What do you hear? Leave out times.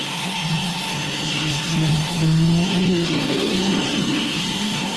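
Handheld hair dryer blowing on wet hair, running steadily at full blast.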